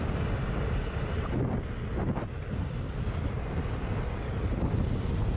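Steady wind rumble buffeting the microphone of a camera on an electric drift trike moving at about 30–40 km/h, mixed with the trike's rolling noise on asphalt.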